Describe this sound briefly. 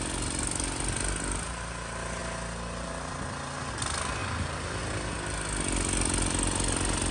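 Gas snowblower engine running under load as it cuts through deep snow and throws it out the chute, its steady engine note rising and falling in loudness as it works.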